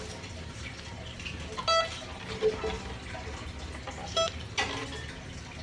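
Handling noise as one mandolin is set down and another picked up: soft knocks and rustles, with strings briefly pinging when bumped, about one and a half seconds in and again just before a sharper click near the end.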